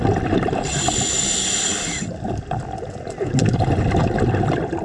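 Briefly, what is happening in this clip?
Scuba diver breathing through a regulator underwater.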